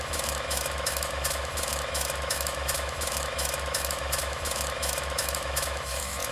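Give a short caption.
Old film projector running.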